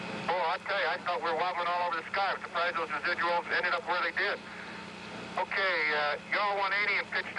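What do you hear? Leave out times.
Voices over the Apollo 10 air-to-ground radio link in two stretches of talk.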